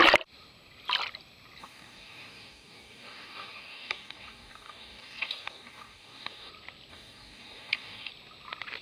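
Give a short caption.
Underwater sound picked up by a camera in seawater.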